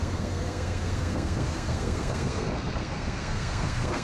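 Wind buffeting the camera microphone on the open deck of a cruise ship under way: a loud, steady low rumble.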